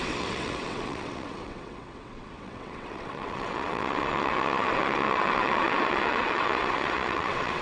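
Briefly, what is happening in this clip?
Surf breaking and washing on a pebble beach.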